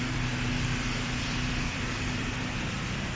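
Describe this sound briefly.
A boat's motor running steadily under way, a low hum over a constant hiss.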